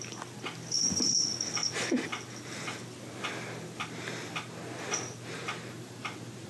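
Kittens play-fighting: faint scuffling and light taps throughout, with a louder burst of scuffling about a second in and a brief squeak soon after.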